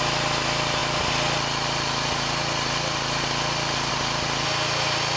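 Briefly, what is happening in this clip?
6-horsepower Briggs & Stratton single-cylinder engine running steadily with its cylinder head patched over a through-cut using low-temperature aluminum brazing rod, the patch holding under heat and pressure.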